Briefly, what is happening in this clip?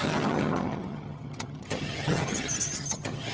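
Small electric utility cart's motor whining in about four short rising bursts as it shunts back and forth, with a few knocks in between.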